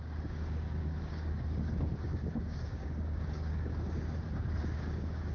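Motorboat engine running steadily as a constant low hum, with wind buffeting the microphone and the rush of water alongside.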